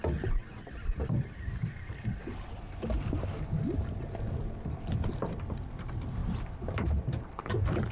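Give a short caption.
Handling noise on a fishing party boat's deck: scattered knocks, clicks and rattles of rods, reels and a caught fish being handled, over a steady low rumble.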